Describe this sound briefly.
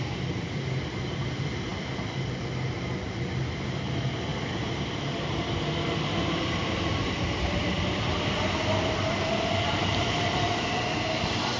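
Class 345 Elizabeth line electric train running through the station without stopping.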